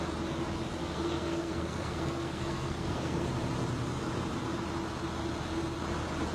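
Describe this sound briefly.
Steady engine and road noise of a moving vehicle, heard from inside it, with a steady hum over it.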